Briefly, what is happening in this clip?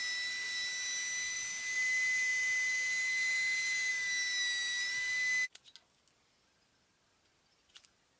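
Router running in a router table with a steady high whine while a chamfer bit trims the edge of an olive-wood piece.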